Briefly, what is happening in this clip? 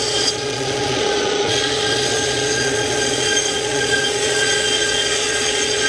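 Shop dust collector switched on by remote, its motor spinning up with a rising whine to a steady hum.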